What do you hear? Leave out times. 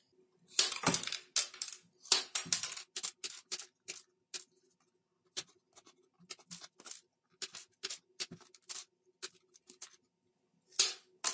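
Side cutters snipping through wooden popsicle sticks: a series of sharp woody snaps and clicks.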